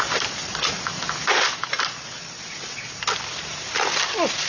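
An egrek's hooked sickle on its long metal pole cracking and knocking against oil palm frond bases as it is worked into the crown. The cracks are irregular, and the loudest is a short rasping crack about a second in.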